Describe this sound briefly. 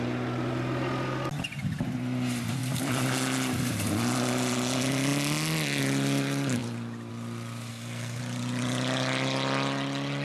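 Several rally cars in turn revving hard through a loose-surface corner: engine pitch climbs steeply, cuts off and falls again with each gear change and lift.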